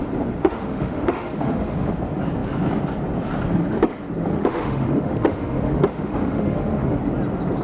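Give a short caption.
Passenger coaches rolling past on jointed track.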